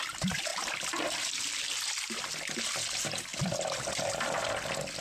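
Water running and splashing steadily, with two dull knocks.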